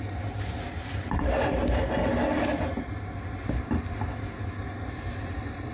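A steady low hum, with a sharp knock about a second in followed by a second or so of rubbing and clattering, and another short knock a couple of seconds later.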